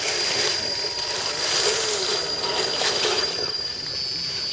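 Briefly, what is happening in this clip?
Scale RC crawler trucks driving over dry leaves and dirt.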